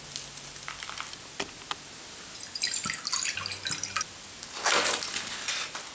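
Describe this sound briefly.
Pink sparkling wine poured from a bottle into a coupe glass: a crackling fizz and pour.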